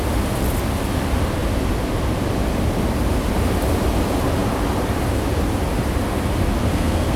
三間村, Changbin Township - sound of the waves
sound of the waves, Great wind and waves
Zoom H2n MS+XY